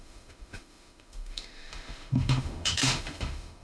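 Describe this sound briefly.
Sharp plastic clicks and snaps from discs and a clear plastic Blu-ray case tray being handled.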